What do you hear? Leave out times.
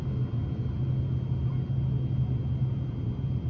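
Turboprop airliner's engines droning steadily inside the cabin as the aircraft moves along the runway.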